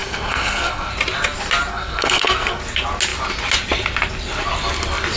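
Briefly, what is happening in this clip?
Hands handling earbud packaging, a cardboard box and a white insert tray, giving light rustling and a scatter of sharp clicks and taps.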